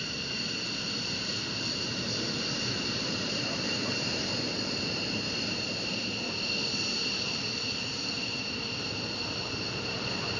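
F-15C Eagle jet engines running steadily, a high two-note whine over a rushing noise, with no rise or fall in pitch.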